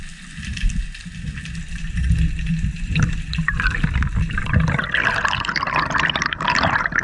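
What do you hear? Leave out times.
Underwater water noise heard through a diver's camera: a steady low rumble and hiss.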